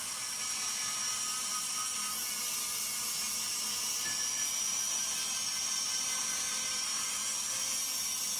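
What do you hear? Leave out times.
High-speed rotary grinder with a coarse abrasive sanding bit, running steadily as a high whine while grinding the exhaust port of a cast-aluminum LS cylinder head. The worn bit is coming apart and gives the helicopter-like sound that says it should be pulled out.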